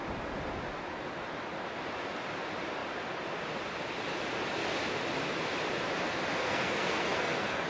Montdardier, France - Wind in a fir
Wind is playing with the only fir of this small mountain. This makes powerful squall.